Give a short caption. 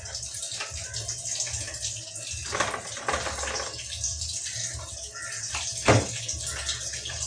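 Water running and splashing at a kitchen sink while a plastic vacuum flask is rinsed and handled, with a few sharp knocks of plastic against the sink and counter.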